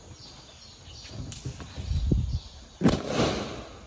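An elephant blowing a balloon up through its trunk, with low puffs of air, until the balloon bursts with a sudden sharp bang about three seconds in, followed by a brief rush of noise.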